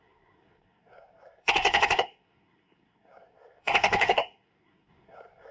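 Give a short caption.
Tokay gecko calling.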